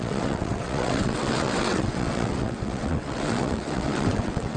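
Wind buffeting the microphone over the rush of rough seas along a sailboat under way, a steady noise with small rises and falls.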